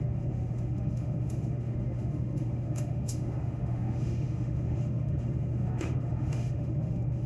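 A few faint, sharp metallic ticks as steel tweezers work small pins in and out of the brass pin holes of an Abus padlock core, over a steady low hum.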